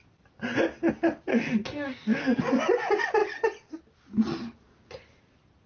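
A man and a woman laughing together in loud bursts for about three seconds, then a brief short laugh and a fade to quiet.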